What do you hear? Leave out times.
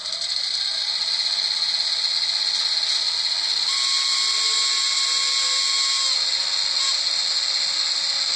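A few clicks.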